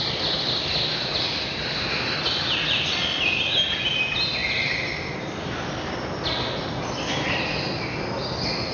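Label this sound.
birds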